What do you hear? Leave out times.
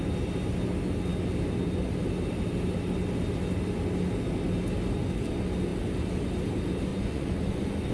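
Steady cabin roar of an Airbus A320 in flight: engine and airflow noise heard from a passenger seat.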